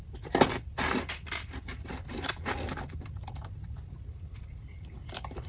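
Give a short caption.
Scattered small clicks, taps and scrapes of acrylic pieces, small metal bolts and nuts being handled and fitted by hand.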